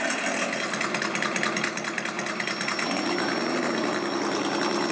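Simulated truck engine sound from an ESS Dual engine-sound simulator played through its speaker, revving under throttle from the transmitter: it drops back around the middle and revs up again about three seconds in. It sounds a little distorted.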